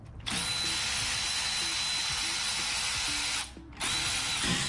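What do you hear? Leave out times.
A power tool driving a socket on a long extension, running in a loud, steady hissing whir with a constant whine.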